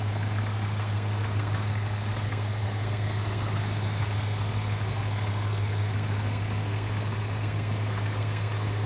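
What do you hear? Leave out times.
Case Comfort King tractor's engine idling steadily, an even, constant hum.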